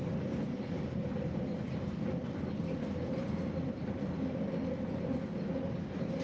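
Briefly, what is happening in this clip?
ZiU-682 trolleybus's electric traction drive whining in the passenger cabin.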